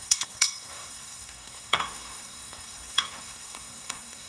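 Steel spoon scraping chopped vegetables out of a ceramic bowl into a steel pot and stirring them, with several sharp clinks of metal on the bowl and pot rim, a cluster near the start and single ones about two, three and four seconds in.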